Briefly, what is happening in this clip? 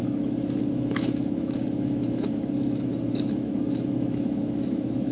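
A person chewing Doritos tortilla chips with the mouth closed, giving a few short crisp crunches.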